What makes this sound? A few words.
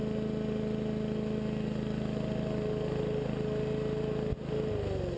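lawn mower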